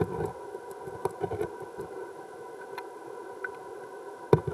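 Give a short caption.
Underwater sound picked up by a camera in its housing: a steady hum with a scatter of sharp clicks and knocks.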